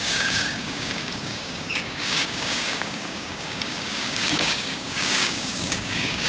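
Several short rustling swishes with a low rumble beneath, and two sharp clicks about four and a half seconds in.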